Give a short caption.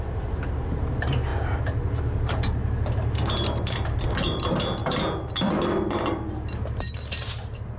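A truck engine idles steadily under the metallic clinking and rattling of tow chains and wheel-lift hardware being handled.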